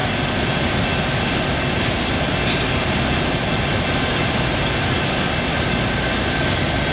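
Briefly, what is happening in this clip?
LORAM rail grinder train running slowly past, its machinery making a loud, steady noise: a low rumble under a dense hiss, with a faint steady high whine.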